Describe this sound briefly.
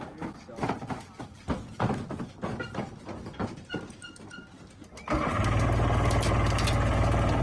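Stand-up jet ski engine, which the owner says tends to flood, starting and running.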